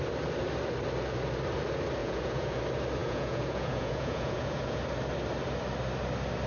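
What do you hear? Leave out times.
Diesel engines of JCB backhoe loaders running steadily under work, a continuous low drone with a noisy rush over it.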